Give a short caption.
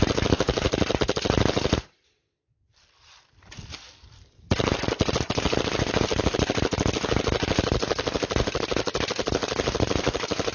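Airsoft gas-blowback Glock pistol firing full-auto on air from a tank, fed from a 3D-printed drum magazine.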